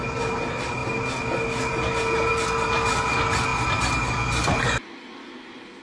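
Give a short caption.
Steady hum of commercial kitchen machinery with a few constant whining tones.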